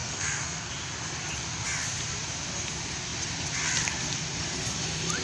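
Crows cawing a few times, short harsh calls a second or two apart, over a steady low background rumble.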